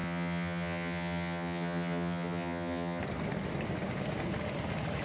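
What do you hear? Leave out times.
A procession of large cruiser and touring motorcycles rolling past at low speed, their engines idling and rumbling together in a steady, loud drone.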